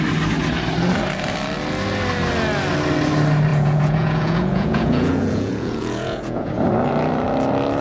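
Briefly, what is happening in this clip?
Car engines at a car meet: a low, steady engine note.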